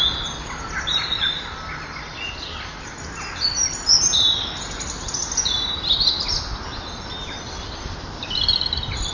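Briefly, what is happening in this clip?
Songbirds singing and chirping in a dense, overlapping chorus of varied high chirps and trills.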